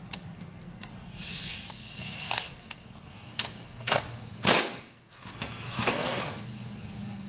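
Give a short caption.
Pneumatic impact wrench rattling in short bursts on nuts at the front strut tower, loosening them to take the suspension apart.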